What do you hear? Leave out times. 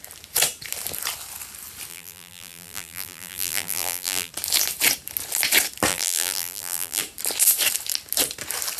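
Hands kneading, stretching and pressing glossy slime, making sticky crackles and clicks.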